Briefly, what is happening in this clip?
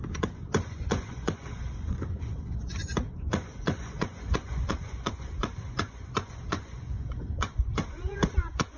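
Hammer striking a wooden fence post in quick light taps.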